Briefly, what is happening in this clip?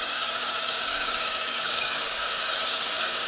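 Cordless drill running steadily under load, a small bit boring a starter hole through the steel rear frame of a Craftsman riding lawn mower.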